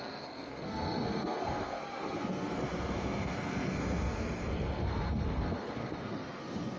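Modern low-floor electric tram passing close by on street track: a rolling rumble of wheels on rail, growing louder about half a second in, with a faint high whine over it.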